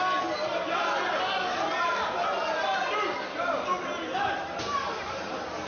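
Crowd of spectators and corner crews talking and calling out at ringside during a kickboxing bout, many voices overlapping at a steady level. A couple of faint sharp knocks, strikes landing, sound about five seconds in.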